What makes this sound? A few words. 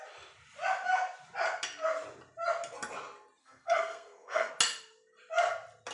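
dog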